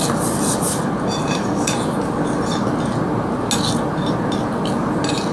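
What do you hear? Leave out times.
A fork scraping and clicking against a plate while food is picked up from it, faint, with a couple of clearer clicks.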